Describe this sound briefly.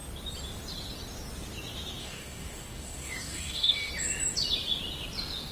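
Several songbirds singing and calling at once.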